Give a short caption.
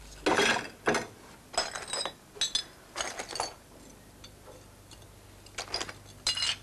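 Dishes and cutlery clinking: a run of light, irregular clinks, some ringing briefly.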